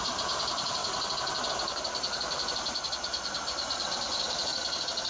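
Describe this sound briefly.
Two Roundhouse live steam locomotives, Dylan and Lady Anne, double-heading a train: a steady, fast chuffing from their exhausts with steam hiss as they run.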